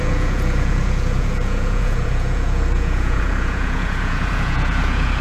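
Diesel engine idling steadily: a low, even drone that holds at one speed throughout.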